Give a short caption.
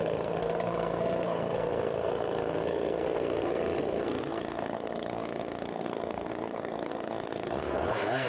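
Villager VGS 260 one-handed chainsaw's small two-stroke engine running steadily, not cutting.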